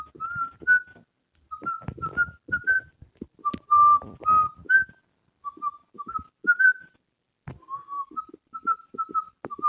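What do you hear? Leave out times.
Whistling of a tune: a single clear tone moving through short phrases of rising and falling notes, with brief pauses between phrases and faint clicks scattered through.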